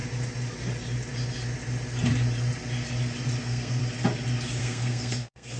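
A steady low hum, with a couple of faint clicks; it cuts out for a moment near the end.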